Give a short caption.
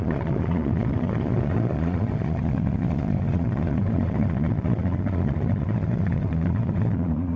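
Formula Offroad racing car's engine running steadily.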